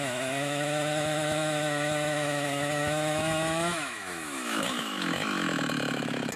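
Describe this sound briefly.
Husqvarna 394XP two-stroke chainsaw cutting through a large klumpit log, held at high revs under load.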